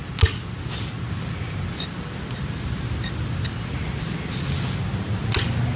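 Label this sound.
chisel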